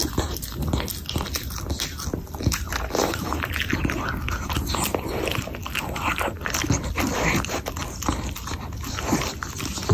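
Shiba Inu chewing small pieces of bread, a run of irregular crunchy clicks from its jaws and teeth.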